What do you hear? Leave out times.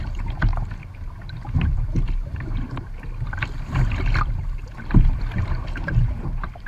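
Water splashing and sloshing around a plastic kayak's hull, with wind rumbling on the microphone.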